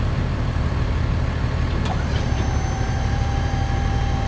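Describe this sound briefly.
Freightliner M2 truck's Mercedes-Benz diesel engine idling steadily.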